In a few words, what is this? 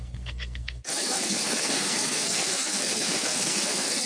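water tap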